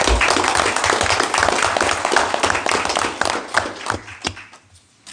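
A roomful of people applauding for about four and a half seconds, then dying away.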